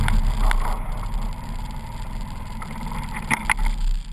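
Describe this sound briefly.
Polaris RZR side-by-side running on a rough snowy track.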